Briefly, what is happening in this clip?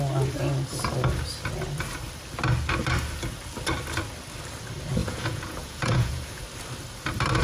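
Chicken wings being stirred and tossed in thick sauce in a speckled nonstick pan, with a low sizzle of frying underneath. A few sharp knocks of the utensil against the pan stand out.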